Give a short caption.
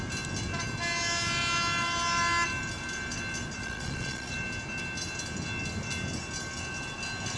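San Diego Trolley light-rail cars running by on street track.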